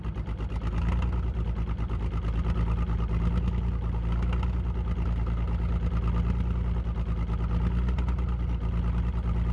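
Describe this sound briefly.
Old White farm tractor's engine running at raised throttle just after an ether-assisted cold start, with occasional uneven surges in its note as it warms up.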